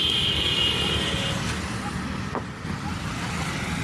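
Street traffic noise, a steady low rumble. A steady high-pitched tone sounds for the first second and a half, and there is a single sharp click about two and a half seconds in.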